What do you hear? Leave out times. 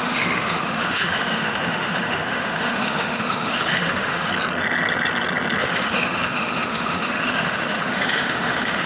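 Jeweller's gas torch flame hissing steadily as it heats sterling silver wire to flow hard solder.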